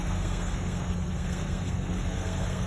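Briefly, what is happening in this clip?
Steady noise inside a car's cabin driving on a rain-soaked highway in heavy rain.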